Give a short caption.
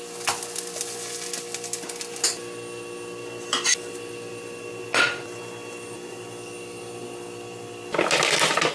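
Metal utensils clinking and tapping against ceramic cookware.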